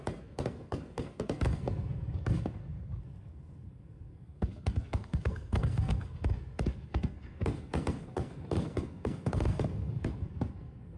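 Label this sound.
fireworks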